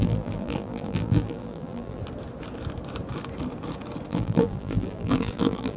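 Steel reamer (rasp) of a tyre plug kit scraping in and out of a puncture hole in a car tyre's rubber tread: quick repeated rasping strokes, louder in the last couple of seconds. The hole is being cleaned out and enlarged ready for the plug.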